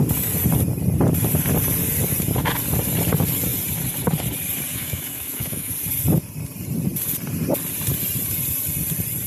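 Mountain bike rolling fast down a hard-packed dirt flow trail: steady tyre noise on dirt with wind rushing over the microphone, and scattered clicks and knocks from the bike over small bumps.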